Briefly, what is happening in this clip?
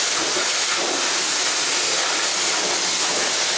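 Pressure washer spray hissing steadily as it blasts a John Deere combine harvester.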